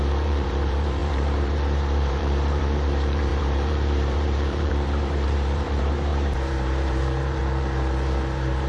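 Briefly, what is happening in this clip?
Tohatsu 9.8 hp outboard motor running steadily, pushing an inflatable boat along, with a hiss of rushing water.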